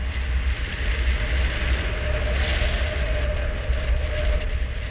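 Air rushing over a helmet-mounted camera's microphone during a parachute descent under an open canopy: a steady rush with a heavy low buffeting rumble and a faint steady whistle.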